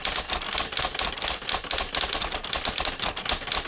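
Rapid, uneven clatter of typewriter keys striking, several strokes a second, as a title is typed out letter by letter.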